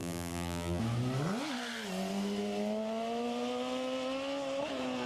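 Yamaha R1 sportbike's inline-four engine accelerating hard through the gears: the pitch climbs, drops at a gear change about one and a half seconds in, then climbs steadily again until another shift near the end.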